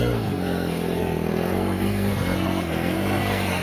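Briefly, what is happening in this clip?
Off-road motorcycle engine revving hard under load, its pitch rising and falling again and again as the rider works the throttle to get through a trail obstacle.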